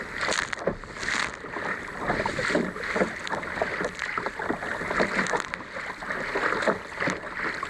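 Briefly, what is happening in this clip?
Sea kayak pushing through rough, choppy sea: waves break over the bow and spray washes across the deck in many irregular splashes, over a constant rush of water along the hull.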